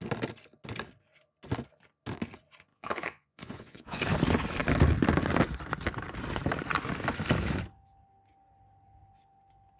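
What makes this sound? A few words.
plastic eggs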